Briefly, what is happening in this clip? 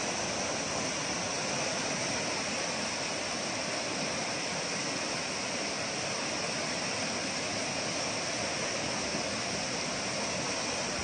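Steady rushing of a flooded river, muddy water in spate running fast and turbulent past the banks.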